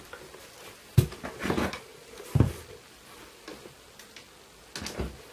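Plastic shower-gel bottles being set down and handled on a table: three dull knocks about a second apart, with light rustling between them.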